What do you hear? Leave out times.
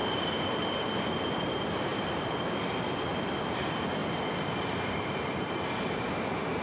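Electric multiple-unit train (Moscow Central Circle ES2G Lastochka) running on the rails with a loud rumble and a steady high squeal.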